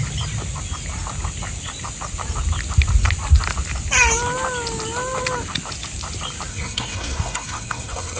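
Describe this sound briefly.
Cats and rabbits eating from bowls: a steady stream of small chewing and lapping clicks.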